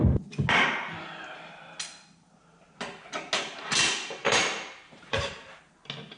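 Steel parts of a 1966 Corvette differential knocking and clinking together as the carrier is taken apart: a sharp clank about half a second in that rings on, then a run of lighter metal clinks and knocks.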